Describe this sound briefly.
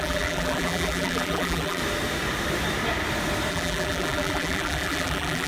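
Thin plastic sheet extrusion line running: a steady machine hum and noise with a few faint constant whining tones, unchanging throughout.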